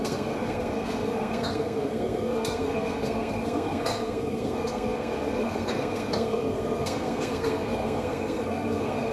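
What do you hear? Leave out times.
Commercial gas wok range running with a loud, steady rushing noise, over which a metal ladle repeatedly clanks against a wok as food is stir-fried over high flame.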